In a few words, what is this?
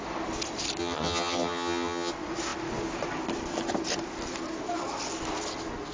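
handling noise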